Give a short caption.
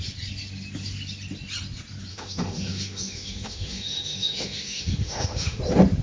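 Small birds chirping faintly, over a low steady hum.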